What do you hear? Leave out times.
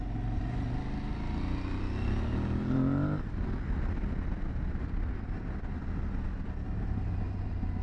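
Aprilia Tuareg 660's parallel-twin engine running as the motorcycle is ridden.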